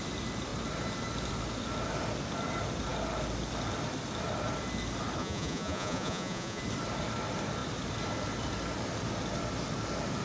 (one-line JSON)
{"title": "Cervecería Quilmes - Caminata por la Fábrica 1", "date": "2020-10-19 15:00:00", "description": "Caminando por la fábrica de cerveza Quilmes (1).", "latitude": "-34.73", "longitude": "-58.26", "altitude": "26", "timezone": "America/Argentina/Buenos_Aires"}